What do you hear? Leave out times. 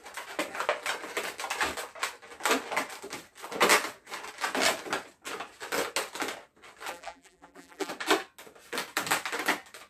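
Inflated latex modelling balloons rubbing and squeaking against each other in the hands as a small balloon loop is worked into the frame of a twisted balloon rifle.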